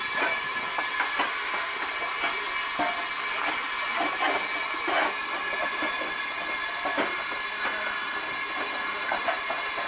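Steam breakdown crane standing in steam: a steady hiss with irregular sharp metallic clicks and knocks.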